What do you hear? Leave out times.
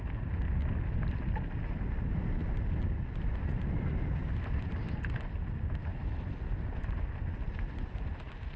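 Wind buffeting the microphone of a camera riding on a 2016 Trek EX9 29er mountain bike as it is ridden along a dirt trail, with the clicks and rattles of the bike over rough ground.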